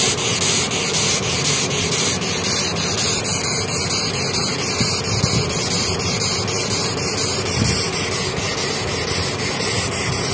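Longhorn beetle stridulating: a rapid, repeated scratchy rasping made by rubbing its thorax segments together, the squeaking call it gives when held.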